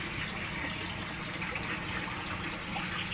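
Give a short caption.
Water running steadily into an aquarium with small drips and splashes, as the tank is refilled during a water change.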